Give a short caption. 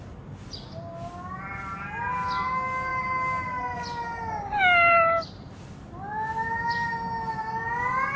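Domestic cats yowling in a face-off: about five long, wavering caterwauls that rise and fall in pitch, the warning calls of an aggressive standoff.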